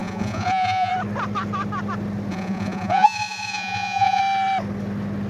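Tractor engine running steadily, driving the fan-blower of a homemade gulal machine, a constant low drone. Over it, people let out long, loud held whooping shouts: a short one about a second in and a longer one of about a second and a half from about three seconds in.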